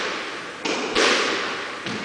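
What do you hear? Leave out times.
Squash rally.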